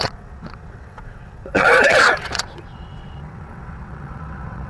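A man clears his throat once, a short loud rasp about two seconds in, with a few light clicks around the start and a faint low hum in the background afterwards.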